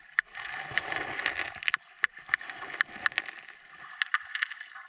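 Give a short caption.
Underwater sound heard through a submerged camera: a scatter of sharp clicks and crackles over a low water hiss.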